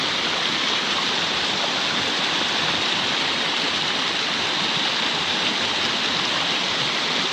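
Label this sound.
stream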